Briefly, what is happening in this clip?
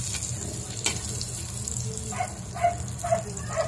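Butter sizzling gently as it melts and bubbles in a hot pan, over a steady low hum.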